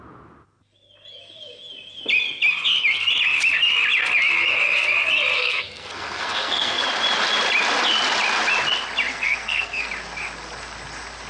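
Dense chorus of forest animal calls, frogs and birds among them, coming in after a brief hush and thinning out over the last few seconds.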